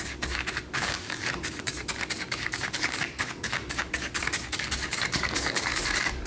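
Pastry brush bristles sweeping excess flour off parchment paper, a rapid run of short scratchy strokes with a couple of brief pauses.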